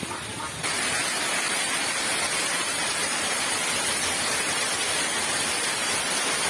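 Heavy rain pouring down steadily, with water streaming off the roof eaves. It comes in suddenly, much louder, about half a second in.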